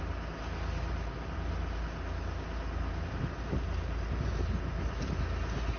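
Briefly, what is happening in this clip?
Fishing boat's engine running steadily underway: a heavy low rumble with a faint steady hum above it, mixed with wind on the microphone.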